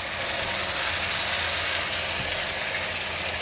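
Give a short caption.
Sauce bubbling and sizzling in a nonstick wok, a steady crackling hiss, with a silicone spatula stirring it and a low hum beneath.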